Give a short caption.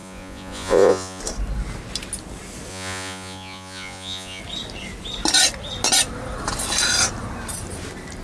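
Metal ladle and spoon clinking and scraping against stainless steel bowls and a plate.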